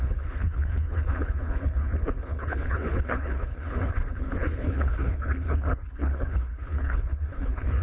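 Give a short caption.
Surf water rushing and sloshing against a GoPro Hero 3's waterproof housing as it rides through the waves, muffled, over a constant low rumble of water and wind buffeting.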